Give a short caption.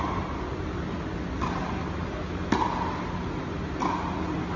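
Tennis rally.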